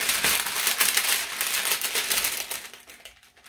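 Paper rustling and crinkling as sheets are lifted and the sublimation transfer paper is peeled off the heat-pressed glitter vinyl. It is loud and continuous for about three seconds, then thins to a few soft rustles.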